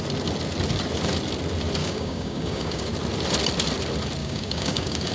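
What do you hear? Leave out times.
Rain from a passing rain band hitting a vehicle's windows and body, heard from inside.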